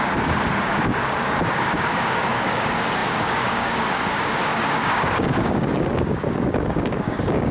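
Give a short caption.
Steady road and tyre noise of a moving car with wind rushing past.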